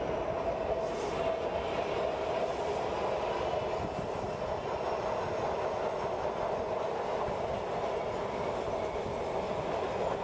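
WMATA Metro train running past on an elevated viaduct: a steady, loud noise of wheels on rail, with a steady tone running through it.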